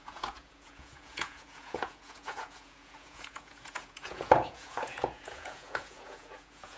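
Packing material being handled inside a cardboard box: a foam bag and styrofoam brackets rustling and knocking in a string of short, irregular scrapes and clicks. One louder knock comes about halfway through.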